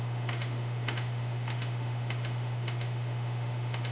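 Computer mouse button clicking over and over, each click a quick double tick of press and release, about one every half second, over a steady low hum.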